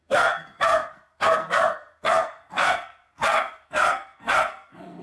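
Corgi puppy barking repeatedly: about nine short, sharp barks in quick succession, then a few quieter ones. Near the end a steady held tone cuts in.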